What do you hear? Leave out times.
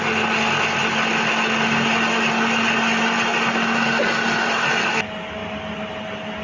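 Usha electric mixer-grinder running steadily, grinding soaked Shankeshwari chillies and garlic with a little added water into a paste.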